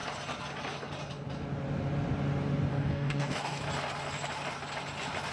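Rockwheel G40 drum cutter on an excavator grinding into rock: a continuous gritty, rattling clatter of the cutting drums' picks chipping stone, over the excavator's steady low drone.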